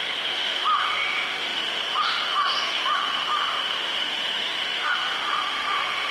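Outdoor nature ambience: a steady high-pitched drone under clusters of short, repeated animal calls. Twice, a pair of quick rising high notes cuts through.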